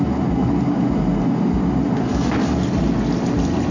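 A steady low hum from a running kitchen appliance fan. A single knock comes about two and a half seconds in, and from about two seconds in a kitchen tap runs water over sliced leeks in a metal colander.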